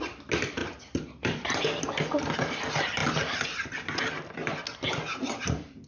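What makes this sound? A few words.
spoon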